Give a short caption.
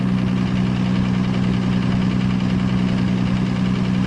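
Diesel generator set's engine running steadily at a constant speed, a loud even drone.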